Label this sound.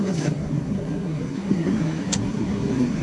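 motor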